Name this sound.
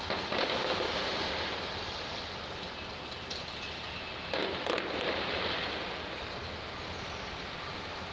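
fireworks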